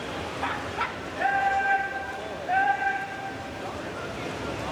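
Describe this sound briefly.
Spectators shouting encouragement at the swimmers.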